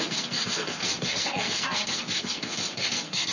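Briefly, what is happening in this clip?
A cat's front paws scratching and batting at a closed wooden door in a steady run of quick scrapes and taps, as the cat tries to get in.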